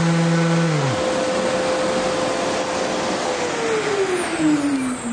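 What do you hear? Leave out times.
Festool random-orbit sander running steadily against the hardwood edge of a cutting board, rounding it over.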